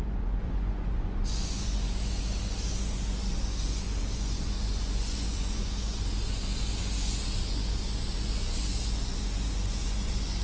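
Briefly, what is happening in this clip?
DeVilbiss gravity-feed spray gun hissing as it sprays primer.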